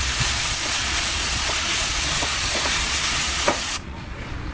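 Sliced beef sizzling in soy sauce in a nonstick frying pan, stirred with a spatula, with a few light scraping clicks. About four seconds in the sizzle cuts off abruptly and only a quieter low hum is left.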